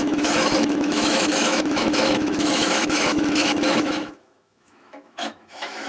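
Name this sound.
wood lathe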